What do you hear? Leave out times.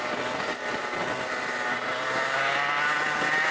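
100cc two-stroke racing kart engine heard onboard at racing speed. Its pitch climbs and drops again and again as the revs rise and fall through the corners. Other karts' engines run close by.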